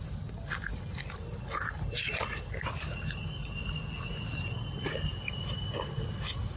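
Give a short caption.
A macaque biting into and chewing the soft flesh of a ripe papaya: faint, scattered wet clicks and smacks, over a low background rumble.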